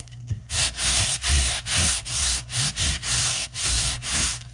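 An ink pad rubbed back and forth over the ridges of a piece of corrugated cardboard, about two rubbing strokes a second, weakening near the end. The cardboard is being inked so it can be pressed onto paper to print lines.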